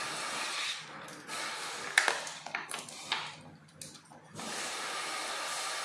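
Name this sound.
handling noise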